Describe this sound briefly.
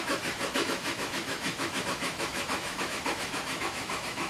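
Colored pencil scribbling on paper.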